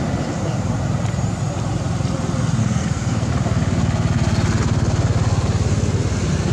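An engine running steadily with a low, even pulse, growing louder about four seconds in.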